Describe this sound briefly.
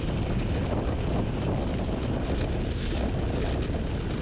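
Steady wind noise buffeting the microphone, a loud low rumble without a break.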